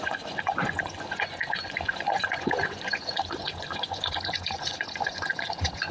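Aloo gosht curry simmering in a clay pot: faint, irregular bubbling with small pops and blips.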